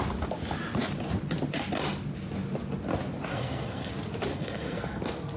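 Trading cards being flipped through by hand: faint, irregular clicks and rustles of card stock, the sharpest about one and a half seconds in.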